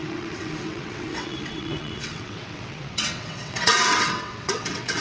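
Steel pots and utensils clinking and clattering as they are knocked about, loudest from about three seconds in.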